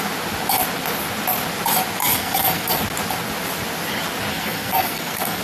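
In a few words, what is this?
handling clinks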